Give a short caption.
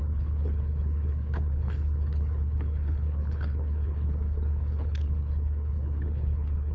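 Sea-Doo personal watercraft engine idling with a steady low rumble, with a few faint ticks over it.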